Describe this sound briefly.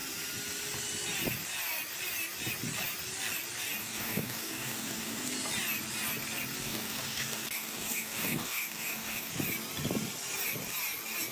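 Small angle grinder fitted with a sanding disc, running steadily while sanding a curved wooden chair part; the sound of the disc on the wood is mostly high-pitched.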